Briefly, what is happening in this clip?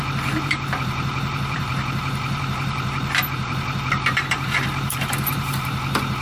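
Pickup truck engine idling, with scattered clicks and clanks from the trailer hitch.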